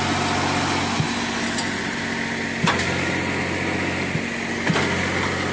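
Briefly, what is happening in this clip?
Swaraj 735 FE tractor's three-cylinder diesel engine running under load, pulling a trolley full of stone chips with its rear wheels dug into loose soil.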